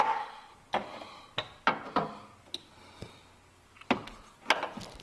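Handling noise: about nine sharp clicks and knocks at irregular intervals, hard objects being handled and tapping together.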